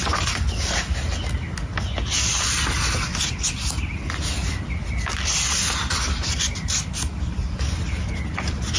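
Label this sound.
paper pages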